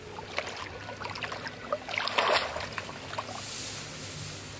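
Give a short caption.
Footsteps wading through shallow muddy water.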